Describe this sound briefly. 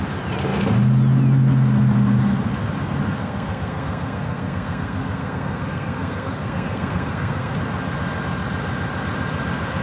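Amtrak passenger train drawn by a diesel locomotive rolling slowly into a station, a steady low rumble throughout.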